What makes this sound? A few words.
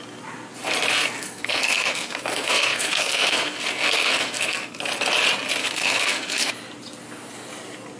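ice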